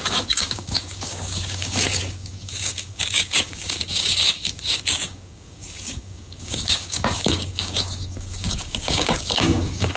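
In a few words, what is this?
plastic packaging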